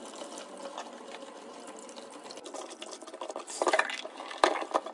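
Kitchen tap running onto limes, chillies and herbs being rinsed in a plastic colander in a stainless steel sink, a steady rush of water. A few louder splashes come about four seconds in as the colander is lifted and handled under the stream.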